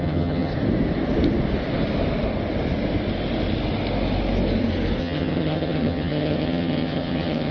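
Wind buffeting a camera microphone outdoors: a steady, fluctuating low rumble, with faint street noise beneath.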